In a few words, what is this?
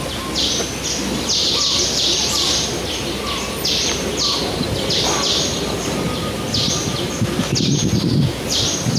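nature ambience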